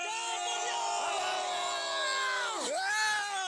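Loud battle cry: long, held shouting that dips and breaks briefly about two and a half seconds in, then rises again.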